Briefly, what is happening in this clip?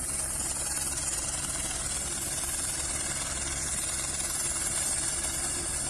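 Helicopter running steadily on the ground, a constant loud sound with a low hum that does not change.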